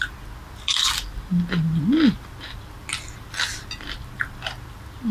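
A person biting and chewing crunchy raw vegetables close to the microphone. A sharp crunch comes about a second in, followed by softer chewing crunches, with a short 'mm' hum around two seconds in.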